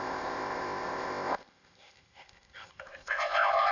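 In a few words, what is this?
milking machine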